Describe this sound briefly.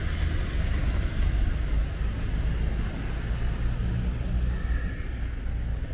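Wind rumbling on the microphone over the hiss of traffic on a wet city street.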